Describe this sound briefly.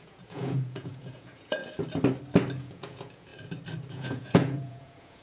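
Metal parts of an opened refrigerator compressor clinking, clanking and scraping as they are worked loose and pulled out of the steel shell, with irregular sharp knocks throughout.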